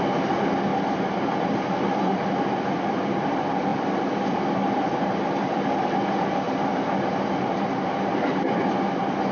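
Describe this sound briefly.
JR East E231 series train heard from inside a motor car: the inverter and traction motors whine as the train powers away.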